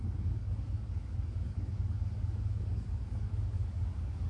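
Steady low rumble of a ferry underway, its engines droning evenly.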